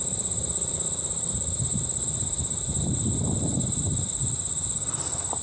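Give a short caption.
Federal Signal 508 mechanical siren winding down.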